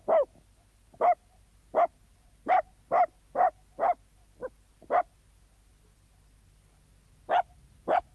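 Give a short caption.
Sealyham terrier barking: a run of about eleven short barks at irregular spacing.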